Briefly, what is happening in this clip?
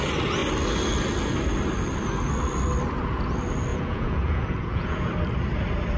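Custom long-chassis RC car driving on sand: its motor gives short high-pitched whines that rise and fall with each burst of throttle, over a steady rushing noise, growing fainter as the car moves away.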